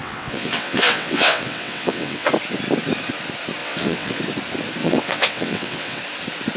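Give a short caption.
Handling sounds of hands working a white PVC tube and a small wooden block on a table: short knocks and rustles.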